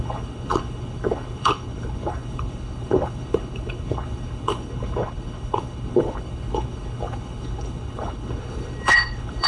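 Close-up chewing: soft, short mouth sounds about every half second. Near the end, two loud ringing clinks as a glass mug is set down on a wooden tray.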